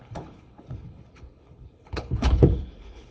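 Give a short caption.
A door being opened and closed: scattered knocks and clicks.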